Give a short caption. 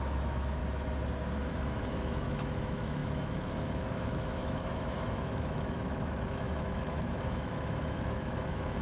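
1975 Land Rover Series III 109's 2.25-litre three-bearing diesel engine and drivetrain heard from inside the cab while driving.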